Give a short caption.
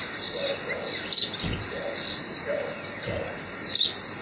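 Small garden songbirds calling.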